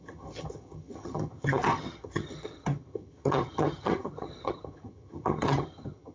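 Plastic clicks, knocks and scraping as the protective dust cap is pushed and worked back onto the back of a car headlight housing, with a handful of short sharp knocks between about one and a half and five and a half seconds in.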